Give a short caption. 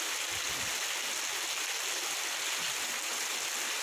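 Very heavy rain pouring down onto a road and roofs, a steady hiss of falling water.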